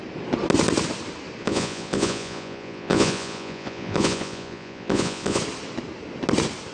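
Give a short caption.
A multi-shot fireworks cake firing shot after shot.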